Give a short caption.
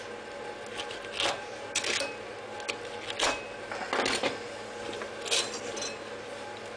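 A knife blade cuts the worn abrasive cloth from the rim of a flap sanding disc, drawn along a putty knife edge. It makes short, sharp scraping cuts at an irregular pace, sometimes in quick clusters.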